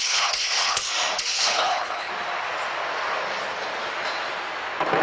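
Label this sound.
hammer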